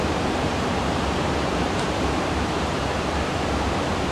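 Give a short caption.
Steady low-level hiss of room tone, with a faint low hum beneath it; nothing else happens.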